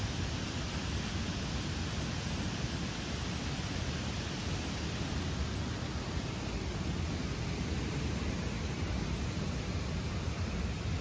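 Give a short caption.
Large waterfall and the churning river below it: a steady, even rush of falling water.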